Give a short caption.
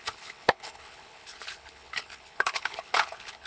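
Hatchet splitting a small log into kindling on a wooden chopping block: a series of sharp, irregularly spaced wooden chops and knocks.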